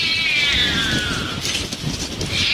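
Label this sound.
kitten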